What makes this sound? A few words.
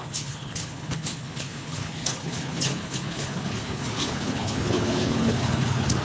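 engine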